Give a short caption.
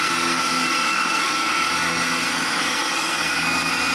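Small power pipe threading machine running, its die head cutting threads on a 20A pipe.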